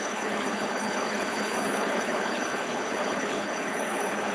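Koleje Mazowieckie double-deck electric multiple unit rolling slowly past the platform: a steady, even running noise from its wheels and equipment, with a low hum and a thin high-pitched whine held throughout.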